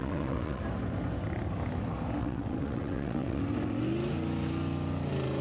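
An off-road vehicle's engine running steadily, revving up and back down about four seconds in.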